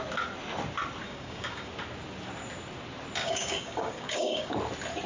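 A man drinking from a glass: gulping and swallowing, with short irregular mouth noises in the second half and a click of the glass set down on the table at the very end.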